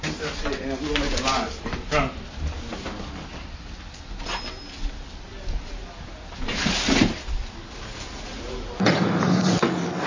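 Low, indistinct voices and handling noises in a small room, with a short burst of noise about six and a half seconds in.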